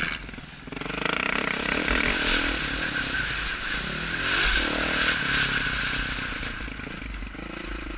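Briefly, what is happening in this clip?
Dirt bike engine revving up and down as it is ridden round a motocross track, with a steady low rumble of wind buffeting the helmet-mounted microphone.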